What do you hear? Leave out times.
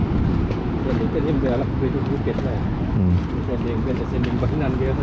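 A hiker's footsteps on a leaf-littered forest trail over a steady low rumble of handling and wind noise on the microphone.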